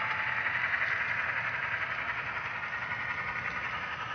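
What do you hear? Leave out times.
HO scale model of a CSX SD40-3 diesel locomotive running past on a model railroad layout: a steady mechanical running sound of the model train on the track.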